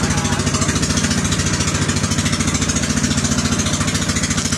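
Outrigger boat's engine running steadily with a rapid, even beat, under a hiss of wind and splashing sea water.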